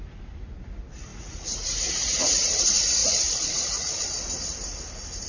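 Concert band starting a piece with a soft hissing wash of noise that comes in about a second in and swells, eases off, then builds again near the end, with a few faint notes underneath.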